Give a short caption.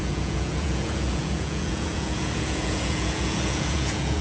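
A steady low mechanical hum, engine-like, in the background.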